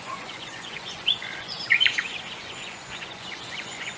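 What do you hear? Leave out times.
Birds singing and calling.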